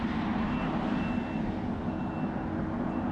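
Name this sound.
reversing alarm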